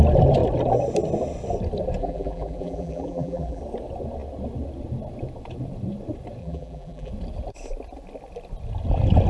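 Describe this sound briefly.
Scuba diver breathing through a regulator underwater.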